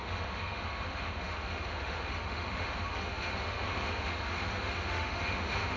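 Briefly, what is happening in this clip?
Diesel locomotives pulling a freight train approach, their engine rumble and a steady high whine growing louder.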